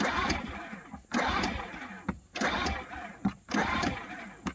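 Recoil pull-starter of an Einhell TC-IG 2000 four-stroke inverter generator pulled five times in a row, a little over a second apart. Each pull whirs the engine over without it firing: it refuses to start, the hard-starting weakness the owners know from this generator.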